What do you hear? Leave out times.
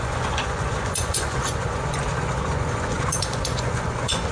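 Utensils clinking and knocking against dishes, about a dozen separate clinks, some with a short ring, over a steady low background hum.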